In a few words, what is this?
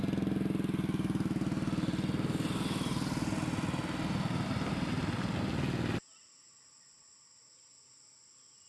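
chicken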